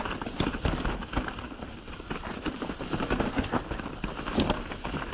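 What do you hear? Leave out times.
Mountain bike riding down a rocky dirt trail: tyres crunching over stones with frequent clattering knocks from the bike.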